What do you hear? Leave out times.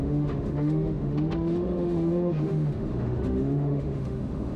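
Mazda 323 GTR rally car's turbocharged four-cylinder engine heard from inside the cabin, revving up through the gears and easing off again and again at speed on gravel. Scattered sharp clicks of gravel striking the car sound over the engine.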